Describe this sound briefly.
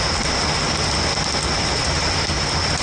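Crickets holding a steady high trill over the hiss of rain, with sharp campfire pops and crackles scattered through.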